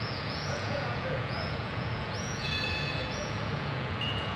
Ville Nouvelle, Tunis, Tunesien - tunis, hotel backyard, eurasian swifts and traffic in the morning
Recorded early in the morning out of the 2nd floor window into the hotel backyard. The sounds of hundreds of eurasian swifts flying low over the builings while chirping and the traffic and tram sound in the background.
international city scapes - social ambiences and topographic field recordings